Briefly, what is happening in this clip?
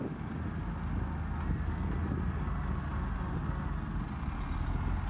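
Dump truck's diesel engine running steadily while its raised tipper body empties a load of sand, the sand sliding out of the open tailgate.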